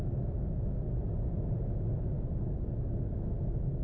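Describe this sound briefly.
2017 BMW 120d's 2.0-litre four-cylinder turbodiesel under full-throttle acceleration, heard from inside the cabin.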